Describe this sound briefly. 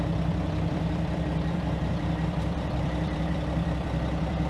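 Mack E7 12-litre inline-six turbo diesel running at idle.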